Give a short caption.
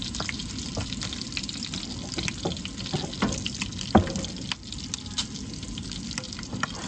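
Pancake batter sizzling in butter in a small frying pan, a steady hiss full of little crackles and pops.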